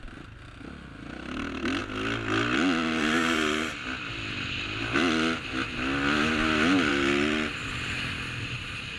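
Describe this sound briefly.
Dirt bike engine heard from the rider's helmet camera, revving hard and backing off again and again as the throttle is opened and closed, with about five big surges through the stretch, over a steady rush of wind noise.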